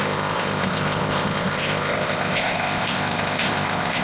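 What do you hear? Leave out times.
Same Argon tractor's diesel engine running steadily as it drives a rear-mounted earth auger boring a sapling hole in stony soil.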